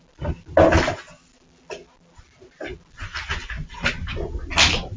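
Cats eating wet food: irregular wet chewing, licking and smacking sounds that come closer together in the second half, with one louder sound about half a second in.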